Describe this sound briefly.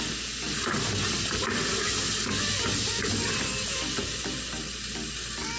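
Onion, tomato and bell pepper sizzling gently in olive oil over low heat in an aluminium pressure cooker, stirred with a silicone spatula that scrapes and taps against the pot now and then.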